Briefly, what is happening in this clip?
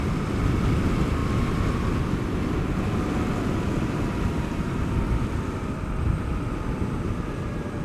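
Zero DSR electric motorcycle riding along a paved road: a steady rush of tyre and wind noise with a faint thin whine above it, and no engine note.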